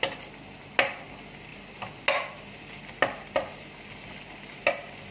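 Metal spoon stirring food in a nonstick frying pan, knocking sharply against the pan about six times, with a steady sizzle of frying underneath.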